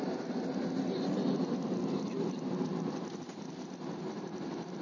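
Steady road and engine noise of a moving car heard from inside the cabin, dipping slightly about three and a half seconds in.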